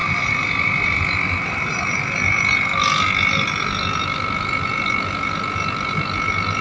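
Refrigeration vacuum pump running steadily while evacuating the system through the manifold gauge set, drawing out air and moisture: a constant high whine, with a second, lower tone joining about two and a half seconds in.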